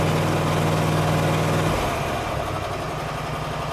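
Kohler Courage SV725 24 hp V-twin engine on a lawn tractor running on its first start after a head gasket replacement, loud enough to overload the microphone. About two seconds in its note drops and it settles to a quieter, lower running speed.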